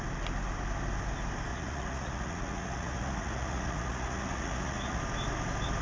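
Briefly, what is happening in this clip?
Tractor's diesel engine running steadily as it drives through floodwater toward the microphone, slowly growing louder.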